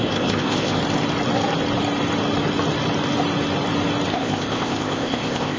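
Small electric motor running steadily, driving a miniature tin-can water pump through a rubber-band belt, with water streaming from the straw spout into a small bucket. A steady hum under an even wash of running-water noise.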